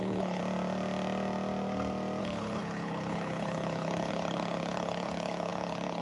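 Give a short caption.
Chevy squarebody truck's engine running hard under load.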